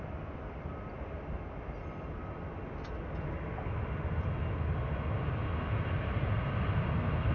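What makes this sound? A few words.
jet airliner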